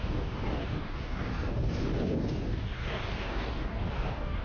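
Strong wind buffeting a GoPro's microphone, with waves washing past the hull of a sailboat under way. There is a surge of rushing water about two seconds in.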